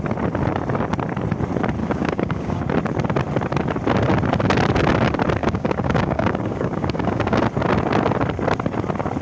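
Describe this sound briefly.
Steady road rumble and wind noise of a moving vehicle, with air buffeting the microphone.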